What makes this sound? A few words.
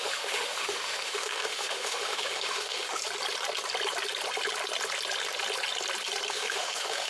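water trickle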